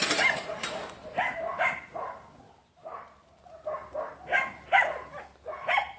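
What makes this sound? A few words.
dog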